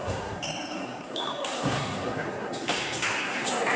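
Table tennis ball being served and knocked back and forth, short sharp clicks off the paddles and table, over steady spectator chatter in a large hall.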